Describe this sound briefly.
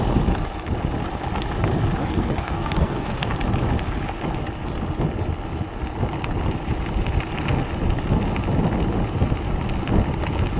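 Wind buffeting the microphone over the rumble of mountain-bike tyres rolling on a dirt and gravel trail.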